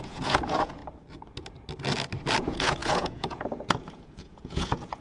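Kitchen knife cutting celery and then onion on a plastic cutting board: a run of crisp, uneven crunching cuts with the blade tapping the board.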